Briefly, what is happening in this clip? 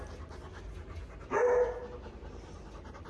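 A dog panting close to the microphone.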